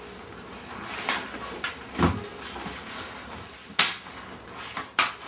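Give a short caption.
A briefcase and a folder handled on a table.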